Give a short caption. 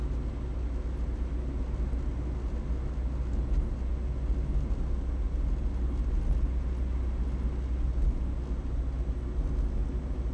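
A car driving, heard from inside the cabin: a steady low rumble of engine and tyres on the road, with a few brief louder bumps.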